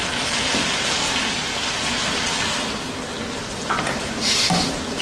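Linguine sizzling in rendered lard in a steel wok, a steady hiss that fades a little, then a few metal clinks of a utensil in the pot of pasta water near the end.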